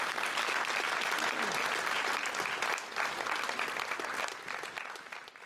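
Audience applauding. The clapping thins out over the last few seconds, then cuts off suddenly near the end.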